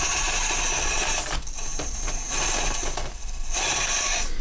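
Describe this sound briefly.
Furitek Micro Komodo brushless motor and drivetrain of a 1/24-scale SCX24 micro rock crawler whining at a high pitch as it crawls, with scraping.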